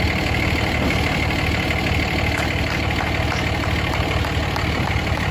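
A vehicle engine idling steadily, with a run of sharp ticks about three a second starting about halfway through.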